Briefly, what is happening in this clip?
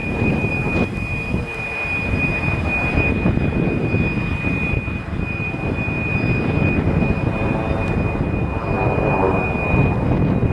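Propeller engines of several Socata TB-30 Epsilon piston trainers flying display aerobatics overhead, the engine drone swelling and shifting in pitch as they pass. A thin, steady high tone runs throughout.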